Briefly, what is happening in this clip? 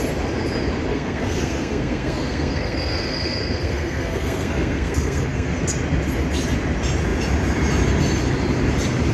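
Freight train cars, covered hoppers and tank cars, rolling past: a steady rumble and clatter of steel wheels on the rails.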